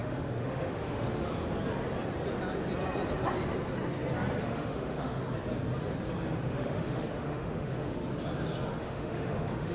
basel, dreispitz, shift festival, ausstellungshalle
soundmap international
social ambiences/ listen to the people - in & outdoor nearfield recordings